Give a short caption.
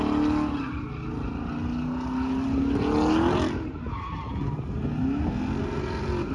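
A car's engine held at high revs in a burnout, its tyres spinning and screeching against the pavement.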